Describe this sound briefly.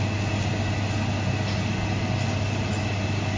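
Pan of milk boiling as lemon juice splits it into curds and whey, heard as an even hiss over a steady low hum.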